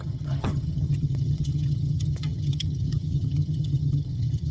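Split wood burning in a stove firebox, crackling and popping irregularly over a steady low rumble. The rumble cuts off abruptly near the end, leaving a faint hiss.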